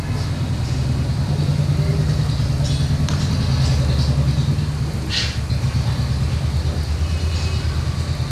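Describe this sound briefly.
Steady low roar of a burner firing under a large frying kadai.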